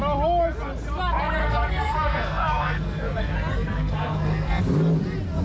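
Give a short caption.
Crowd chatter and shouting.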